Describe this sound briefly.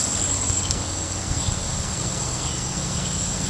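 Insects shrilling in a steady high thin tone.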